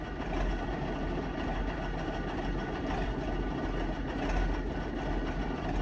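Narrow-gauge diesel locomotive engine idling steadily with a low rumble.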